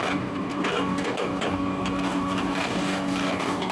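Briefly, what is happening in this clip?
Caterpillar 428F backhoe loader's diesel engine running steadily under hydraulic load, with a constant whine and repeated clanks and scrapes from the bucket digging earth and stones in a trench.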